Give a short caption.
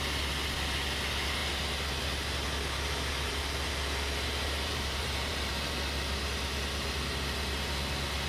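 Steady drone of a small propeller airplane's engine and propeller in flight, heard from inside the cockpit, with an even hiss of airflow over it.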